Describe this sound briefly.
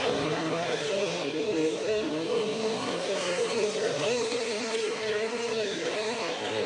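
Small-block engine of a mini modified pulling tractor at full throttle through a pull.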